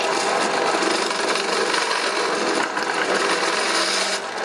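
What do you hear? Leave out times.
Drill press driving a step drill bit through an eighth-inch aluminum plate.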